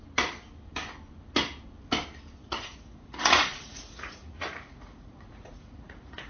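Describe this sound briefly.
A hand tool striking and chipping at ice on the driveway paving.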